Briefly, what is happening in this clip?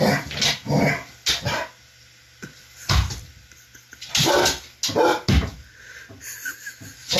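Pit bull-type dog barking and whimpering in repeated bursts as it noses and pushes into a fabric bean bag chair, with the cover rustling.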